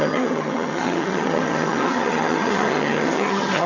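Small DC hobby motor, powered by a 9-volt battery, running with a steady buzzing whine, with voices chattering behind it.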